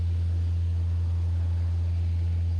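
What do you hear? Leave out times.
Engine of a 185 CFM portable air compressor running steadily, giving a loud, deep, even drone.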